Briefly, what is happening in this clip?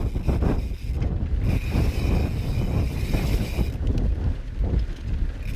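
Mountain bike descending a dirt trail at speed: wind buffeting the microphone over the rumble of tyres on loose dirt.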